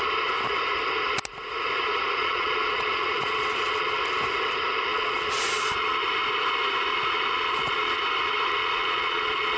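Ranger VR-9000 11-meter multimode radio receiving steady static hiss through its speaker, with no clear station heard. About a second in there is a sharp click with a brief dropout, and a short flare of higher hiss comes near the middle.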